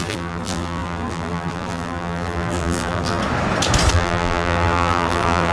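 Outdoor road-traffic noise, a steady rushing hiss that grows gradually louder, with a few light clicks of footsteps on pavement and a brief low bump about three and a half seconds in.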